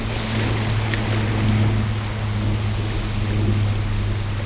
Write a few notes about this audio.
On the coast, The sound of the waves